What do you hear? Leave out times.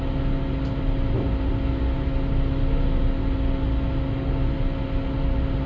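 Steady drone of the car ferry Shirahama-maru's engines and machinery heard on board: a low rumble with a constant hum running through it.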